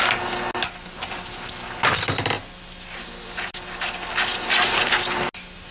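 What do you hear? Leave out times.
Scattered light metallic clicks and clinks with some rustling as a small engine and hand tools are handled on a workbench.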